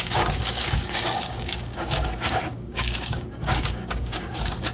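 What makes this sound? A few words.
aluminium foil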